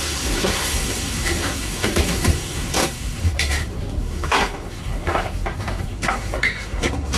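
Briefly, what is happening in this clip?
Food sizzling steadily in hot oil.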